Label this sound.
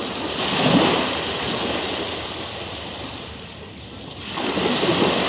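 water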